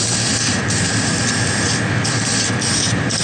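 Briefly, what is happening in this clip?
Aerosol spray-paint can hissing as black paint goes onto metal buffer heads: one long spray with a brief break.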